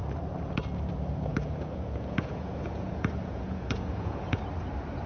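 Basketball dribbled on an outdoor hard court, a sharp bounce about every three-quarters of a second, over a low rumble of wind on the microphone.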